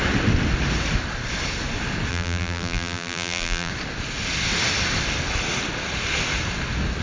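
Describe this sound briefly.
Sea water rushing and splashing along a sailing yacht's hull under sail, with wind buffeting the microphone.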